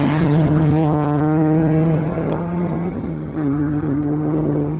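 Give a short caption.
Renault Clio rally car at full throttle on a stage.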